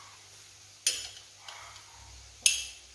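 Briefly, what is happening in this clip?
Chopsticks and a metal utensil knocking against a stainless steel cooking pot while a whole bird boiling in it is turned: about five separate sharp clicks and clanks.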